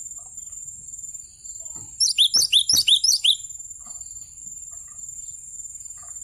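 Cinereous tit (gelatik batu) giving a quick burst of about eight sharp, rising chirps about two seconds in, lasting just over a second.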